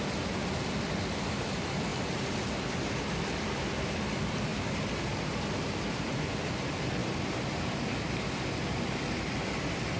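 Treated wastewater gushing from a pipe outlet and splashing onto a metal floor grating: a steady, loud rush of water.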